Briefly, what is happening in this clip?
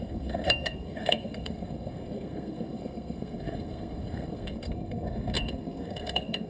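Steady low wash of the sea around a small open boat.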